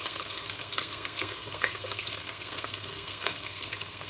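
Freshly added sliced onions sizzling in hot ghee and oil in a pressure cooker, a steady hiss with many small crackles.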